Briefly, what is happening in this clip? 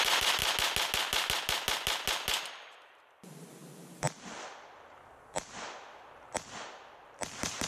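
FN PS90 5.7x28mm semi-automatic bullpup carbine fired as fast as the trigger can be pulled to empty the magazine.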